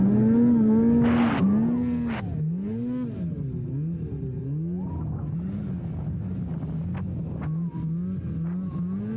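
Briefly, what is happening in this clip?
Snowmobile engine running at high, steady revs.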